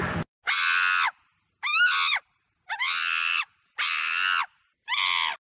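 Monkey screeching: five short, high-pitched screeches, each about half a second long, separated by dead silence.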